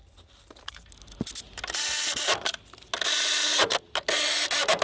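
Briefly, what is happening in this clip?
Small metal clicks and clinks as the steel fuel-pump access plate is set in place and its bolts are handled.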